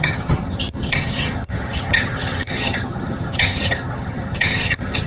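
Kitchen knife slicing a sausage into rounds on a wooden cutting board: sharp taps of the blade striking the board, irregular, about one a second.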